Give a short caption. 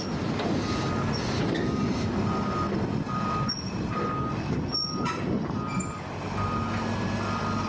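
Heavy diesel engines of a Liebherr 538 wheel loader and a tractor working a grass silage clamp.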